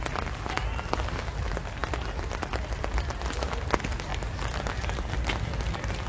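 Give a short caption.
Rain falling, with scattered drops ticking sharply on hard surfaces over a steady low rumble.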